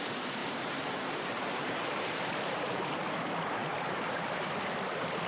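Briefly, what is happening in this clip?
Rushing water of a mountain stream and small waterfall: a steady, loud, even rush.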